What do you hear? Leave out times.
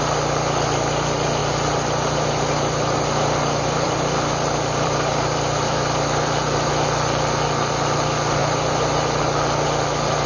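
13-horsepower high-pressure washer engine running steadily at full load while its double-barrel lance blasts a high-pressure water jet into plywood, the jet's spray hissing over the engine.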